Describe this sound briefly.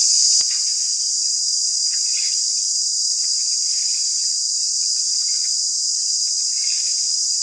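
A steady, high-pitched chorus of crickets or similar insects, with a rake scratching over dry leaves and soil in quick repeated strokes.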